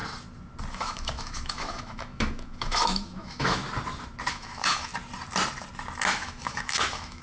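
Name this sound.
packaging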